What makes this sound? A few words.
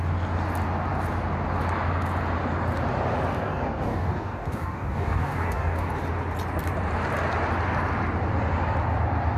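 outdoor ambience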